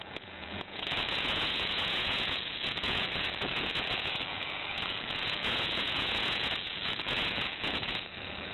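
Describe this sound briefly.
Loud, continuous rattling and clattering of a toy car carrying the camera as it runs along plastic Hot Wheels track.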